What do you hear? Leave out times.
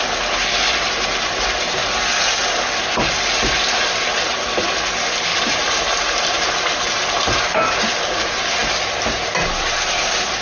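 Sliced chicken and mushrooms sizzling in a frying pan, stirred with a wooden spatula that knocks against the pan now and then.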